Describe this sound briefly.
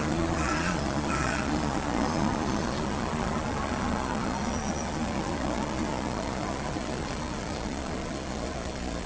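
Mitsubishi Lancer Evolution Wagon GT's MIVEC turbo four-cylinder engine idling steadily.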